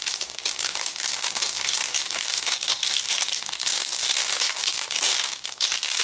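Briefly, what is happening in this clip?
Clear plastic shrink wrap being peeled off and crumpled.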